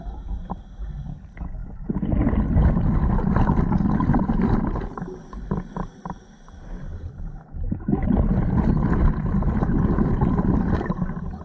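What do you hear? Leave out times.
Scuba diver's open-circuit breathing heard underwater: a thin regulator hiss on each inhale.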